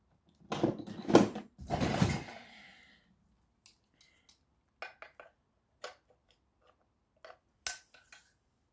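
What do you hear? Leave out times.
Metal parts of a scrapped electric motor being handled and worked with pliers.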